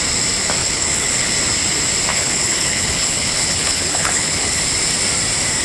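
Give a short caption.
Steady high-pitched insect chorus of several droning tones, with a few faint clicks scattered through.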